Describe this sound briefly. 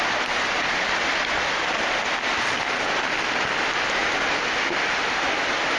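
Waterfall spray crashing onto rock, a steady rush of water.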